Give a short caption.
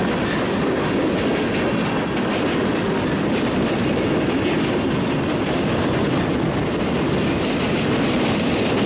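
Freight cars of a CSX mixed freight train rolling past close by.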